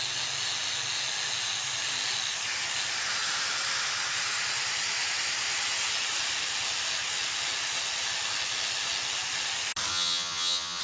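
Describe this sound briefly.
Electric angle grinder with a sanding disc running steadily as it sands carved wood, a continuous high hiss.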